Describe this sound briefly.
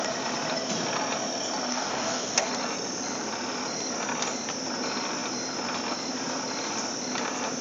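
Fisher-Price baby swing running: a faint, steady high whine and hiss from its motor and turning bird mobile.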